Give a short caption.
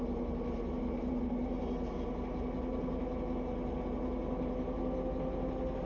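Alvis Saladin armoured car's Rolls-Royce B80 straight-eight petrol engine idling steadily, heard from inside the hull, its pitch creeping up slowly.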